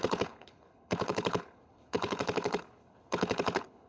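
Empire Mini GS paintball marker with its stock barrel firing four quick strings of shots, each about half a second long and about six to eight shots, with short pauses between them.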